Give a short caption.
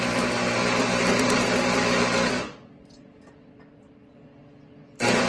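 Stick arc welder laying weld beads on a steel tractor back blade.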